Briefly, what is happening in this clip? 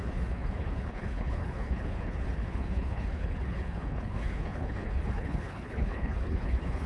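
Freight train of tank cars and covered hoppers rolling past at close range: a steady, heavy rumble of steel wheels on the rails.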